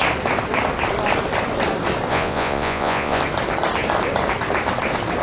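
Audience applauding: dense, steady clapping from a crowd of spectators.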